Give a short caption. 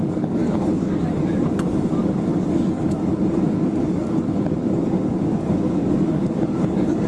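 Steady cabin noise of a Boeing 737-800 climbing out, with its CFM56 engines and the airflow heard from inside the cabin as an even, low-pitched noise.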